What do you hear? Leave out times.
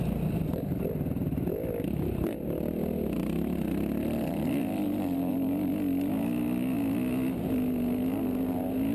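Motocross bike engine heard from the rider's helmet camera while racing on a dirt track, revving up and down with the throttle.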